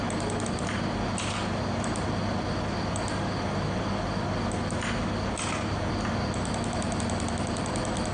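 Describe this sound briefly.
Computer keyboard keys clicking: scattered keystrokes.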